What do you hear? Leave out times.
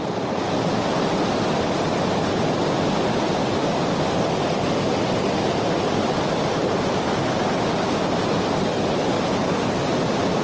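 Fast-flowing river water rushing steadily.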